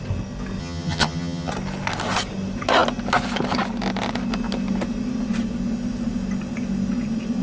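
Handling noise from a handheld camcorder being moved about: a run of clicks and knocks, loudest about two and a half to three seconds in, over a steady low hum.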